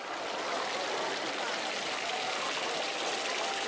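Water from the Fontana del Pantheon splashing and pouring from its spouts into the stone basin, a steady rushing. It fades in over the first moment.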